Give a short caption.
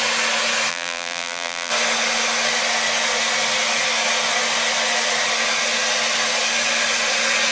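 Hand-held hair dryer running steadily: a blowing rush with a steady low hum, drying a dog's wet coat.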